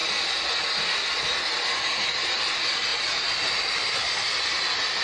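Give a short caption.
G scale model steam train running along its track, a steady whirring hiss from the motor and wheels.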